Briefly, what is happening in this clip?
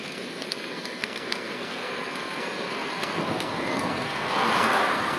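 Potatoes frying in hot oil in a pan on a camping gas burner.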